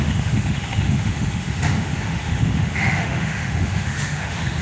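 A bird calling several times in short calls, spaced through the second half, over a steady low rumble.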